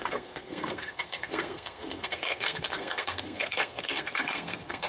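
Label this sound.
battery fitting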